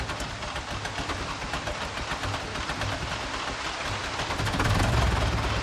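Farm tractor engine idling with a steady rapid chugging, running louder for a moment about four and a half seconds in.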